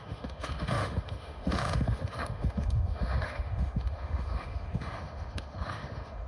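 Horse cantering on an arena's sand footing: dull hoofbeats at a steady stride rhythm, a little faster than one a second, over a low rumble of wind on the microphone. It starts after a short silence.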